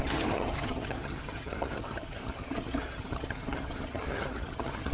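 Mountain bike rolling along a muddy forest dirt track: steady tyre noise on the ground with many irregular clicks and rattles from the bike.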